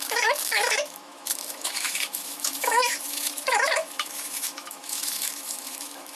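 A cat meowing repeatedly in short high calls: several in quick succession at the start, then two more about two and a half and three and a half seconds in.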